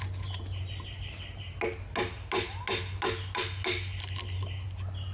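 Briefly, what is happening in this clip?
Hammer blows on wood, in bursts of several quick strikes with short pauses between, each strike ringing briefly.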